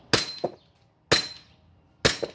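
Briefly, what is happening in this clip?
Green-gas blowback airsoft Glock 18C pistol firing.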